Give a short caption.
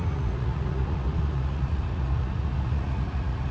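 Steady low rumble of a car moving slowly in traffic, heard from inside the cabin.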